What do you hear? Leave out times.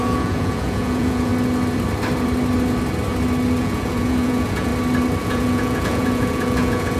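Fully automatic horizontal hydraulic baler running: its motor and hydraulic pump make a steady mechanical hum.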